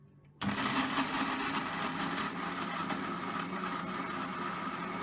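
Electric mixer grinder running at full speed, grinding cooked onion-tomato masala into a paste in its steel jar. It starts suddenly about half a second in, runs with a steady whine, and stops abruptly near the end.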